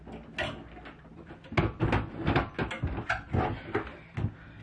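Hard-shell suitcase, a small one nested inside a large one, being heaved up and shoved onto a high closet shelf: a run of irregular knocks, bumps and scrapes of the plastic shell against the shelf and wall, thickest in the second half.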